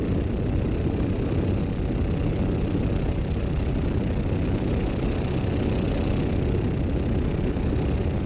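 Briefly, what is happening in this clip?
Gyrocopter in cruising flight heard from on board: its engine and pusher propeller running steadily, a loud, even drone mixed with airflow noise.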